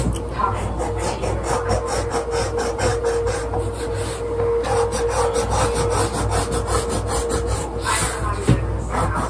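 Quick rubbing strokes of writing or colouring on a poster board, about three or four a second, with a faint steady hum under them through the middle stretch.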